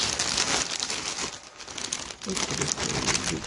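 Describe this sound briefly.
Clear plastic bag crinkling and rustling as a large plush toy is worked out of it by hand.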